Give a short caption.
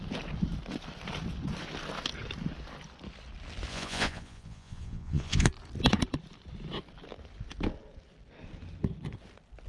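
Stones crunching and clattering under footsteps and the tyres of a loaded touring bicycle pushed across a stony shore, with irregular knocks and rattles from the bike and its bags.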